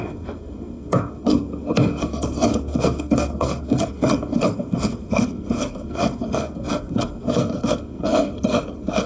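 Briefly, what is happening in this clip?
Precision screwdriver driving small Torx screws through micarta knife-handle scales into the tang. A few light clicks come first as the screws are set in place.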